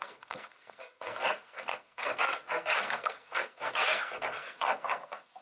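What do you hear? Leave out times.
Hand-crank drum drain auger being worked.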